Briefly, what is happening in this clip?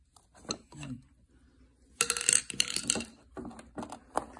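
Metal clinks and clatter of a screwdriver knocking against the metal wheel rim of an electric scooter while its tyre is worked off.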